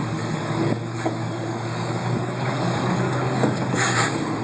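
Diesel engine of a concrete mixer truck running steadily as it climbs a mountain switchback loaded with nine yards of concrete, with a brief hiss about four seconds in.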